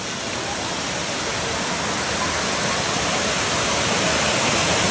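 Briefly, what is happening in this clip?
Rushing water from a waterfall and its cascades: a steady, even hiss that grows gradually louder.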